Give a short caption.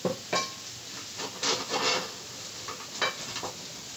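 Wooden spatula scraping and rubbing along the sides of a stainless steel skillet, loosening a pasta omelet that is sticking to the pan.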